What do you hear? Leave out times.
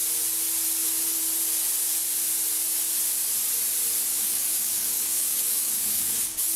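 Graco HVLP 9.5 turbine spray outfit spraying: a loud, steady hiss of air and atomised paint from the gun over the steady hum of the turbine.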